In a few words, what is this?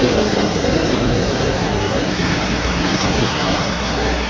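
ocean surf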